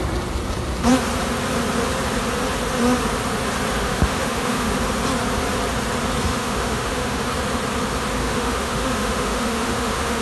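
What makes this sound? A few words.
honey bees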